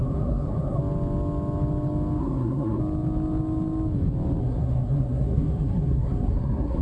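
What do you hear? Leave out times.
BMW M135i's turbocharged straight-six under full-throttle acceleration at high speed, heard from inside the cabin. Its pitch climbs slowly in each gear and drops at four upshifts.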